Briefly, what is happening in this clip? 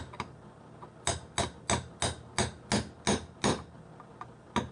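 Light hammer taps on the antique Garantie coffee grinder's top as it is reassembled: a few scattered taps.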